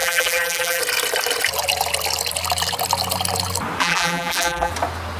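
Water running and splashing for about four seconds, then a few sharp knocks.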